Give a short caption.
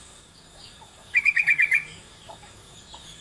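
Yellow-vented bulbul (trucukan) calling.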